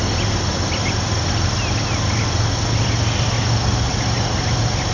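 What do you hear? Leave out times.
Crows cawing in short runs of several harsh caws, five or so times.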